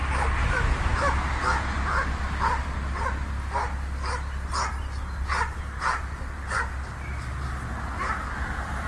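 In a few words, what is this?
dog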